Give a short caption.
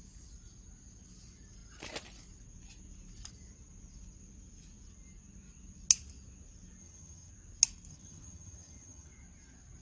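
Garden scissors snipping eggplant stems.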